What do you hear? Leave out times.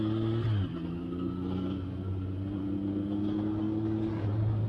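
Triumph Sprint ST 955i's three-cylinder engine pulling the motorcycle along, its revs climbing slowly.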